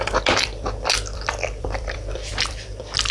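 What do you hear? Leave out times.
Close-miked chewing of a mouthful of mutton tahari rice and mutton eaten by hand, with many sharp, irregular crunches.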